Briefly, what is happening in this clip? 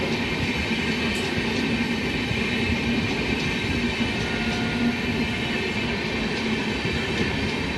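LHB passenger coaches of an express train rolling past on the adjacent track: a steady rumble of wheels on rails with a few clacks over rail joints.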